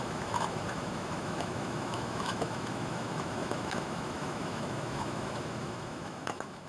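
Siberian husky chewing corn: scattered soft crunches and clicks from its bites over a faint steady room hiss, with two sharp clicks close together near the end.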